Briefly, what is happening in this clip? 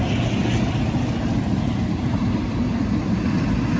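A locomotive-hauled train passes close by, pulling unpowered electric multiple-unit cars.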